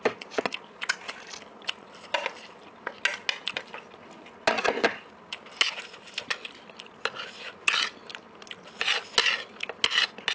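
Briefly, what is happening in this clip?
Close-miked eating sounds: chewing and crunching of food with sharp clicks and scrapes of cutlery on a plate.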